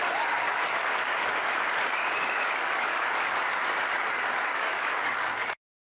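Large audience clapping steadily, then the applause cuts off suddenly near the end.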